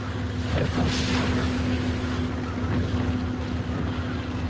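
Boat engine running with a steady low hum, over water and wind noise; a brief rush of noise about a second in.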